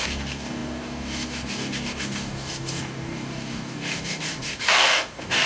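A rag rubbing paste wax onto plywood, in a series of short rubbing strokes. A low steady hum runs under most of it, and near the end there is a louder, noisier rushing scrape.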